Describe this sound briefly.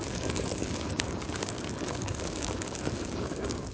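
Wood fire burning in a fireplace.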